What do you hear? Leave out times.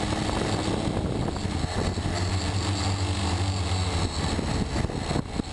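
T580 quadcopter's electric motors and propellers buzzing steadily in flight, heard close up from the camera mounted on its frame. The loudness dips briefly a few times.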